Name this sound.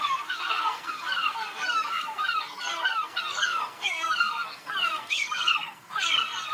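bird flock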